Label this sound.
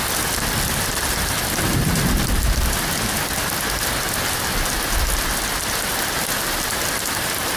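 rain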